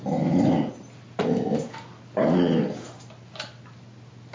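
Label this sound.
dog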